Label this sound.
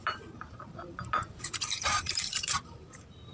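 aluminium foil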